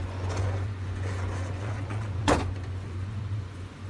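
A steady low motor hum, with one sharp click about two and a half seconds in; the hum drops away near the end.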